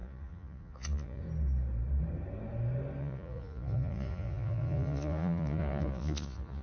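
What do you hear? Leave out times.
Small claws clicking and scratching on the plywood of a wooden kitten nest box, scattered taps over a steady low rumble.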